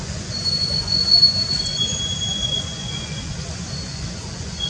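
Outdoor background noise: a steady low rumble under thin, high-pitched steady tones that come and go every second or two.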